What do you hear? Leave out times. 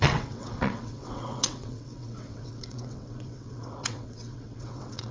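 Handling of a flexible ball-jointed tripod and its plastic phone clamp: a few scattered plastic clicks and knocks.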